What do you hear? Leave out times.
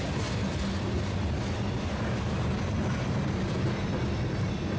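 A train passing close by: a loud, steady rumble of wheels rolling on the rails.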